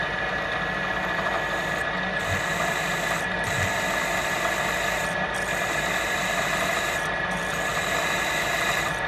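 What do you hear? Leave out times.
Milling machine running with a steady whine while a drill bit cuts into a steel plate.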